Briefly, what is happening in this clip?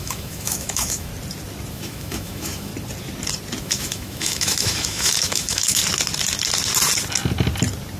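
Crunching and chewing of thin crunchy snack sticks, mixed with the crinkle of a plastic snack wrapper.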